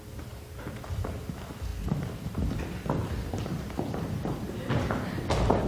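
Footsteps on a wooden stage: a run of irregular taps and thuds as someone walks across the boards and up the set's stairs.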